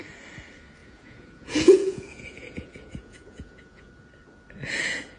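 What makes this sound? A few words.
vocal sounds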